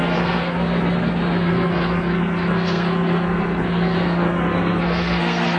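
Sawmill machinery running: a steady hum at one pitch under a dense, even rushing noise, with no change in level.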